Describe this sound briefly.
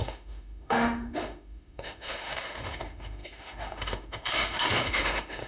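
Cardboard packaging being opened and handled, with a lamp slid out of its box and a thin white protective wrap pulled off: an irregular run of scraping, rustling and crinkling.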